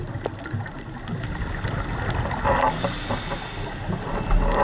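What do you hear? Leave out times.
Underwater sound of a scuba diver's regulator breathing: slow cycles of hissing inhalation and bubbling exhalation, over a constant faint clicking and crackling.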